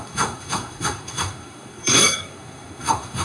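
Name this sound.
knife chopping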